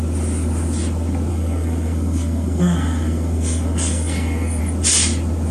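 A steady low hum, with a few faint, brief hissing rustles over it, one about four and a half seconds in.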